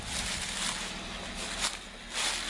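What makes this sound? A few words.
footsteps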